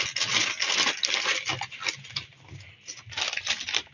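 Thin plastic bag crinkling and rustling as corn flour is shaken out of it onto raw chicken pieces in a bowl. An irregular crackling rustle, thinning out past the middle.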